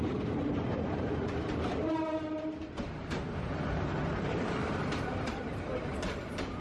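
Diesel passenger train rolling past alongside the platform, a steady rumble with a short horn blast about one and a half seconds in and a few sharp wheel clacks over the rail joints later on.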